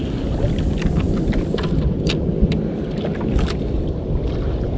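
Steady low rumble of wind and water around a small outrigger fishing boat at sea, with a few short sharp clicks and taps scattered through it.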